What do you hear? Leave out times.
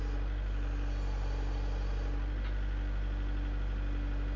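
Kubota L4701 tractor's diesel engine running steadily while it powers the BH92 backhoe's hydraulics.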